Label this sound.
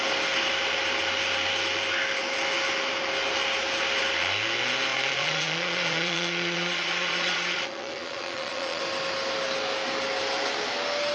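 vacuum cleaner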